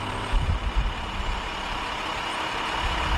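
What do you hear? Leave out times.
Fire trucks' diesel engines running steadily.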